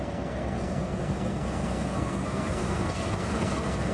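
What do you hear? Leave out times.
A train passing close by.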